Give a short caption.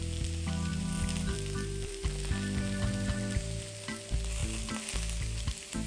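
Raw chicken breasts frying on an electric griddle with a cast iron grilling grate.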